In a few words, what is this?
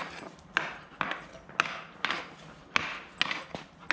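hockey stick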